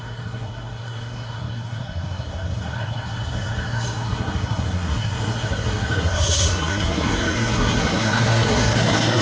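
A train approaching, its steady low hum growing louder and peaking near the end, with a brief hiss about six seconds in.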